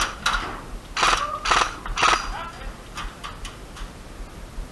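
Short bursts of automatic fire from an ARP9 electric airsoft gun, five quick rattling bursts in the first two and a half seconds, followed by a few faint clicks.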